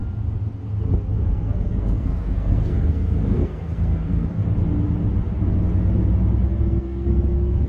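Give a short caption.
Bus running along a road, heard from inside the passenger cabin: a loud, deep, steady rumble of engine and road noise. A whine rises in pitch a few times as the bus changes speed.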